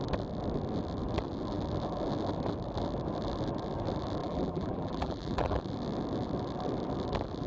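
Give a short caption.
Wind rushing loudly and steadily over a small action camera's microphone on a road bicycle descending at about 45–57 km/h. A few brief knocks cut through it.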